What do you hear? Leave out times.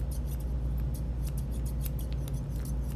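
Curved grooming shears snipping a Bichon puppy's face and head fur.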